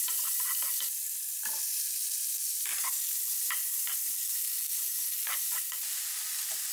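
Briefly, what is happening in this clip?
Butter, garlic, shrimp and corn sizzling in a nonstick frying pan while a wooden spoon stirs them, with clusters of sharp scrapes and taps of the spoon against the pan.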